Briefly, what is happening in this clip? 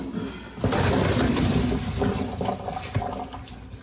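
Hot cooking water being poured off a metal pot of partly cooked potato chunks into a colander in the kitchen sink. It splashes in two spells.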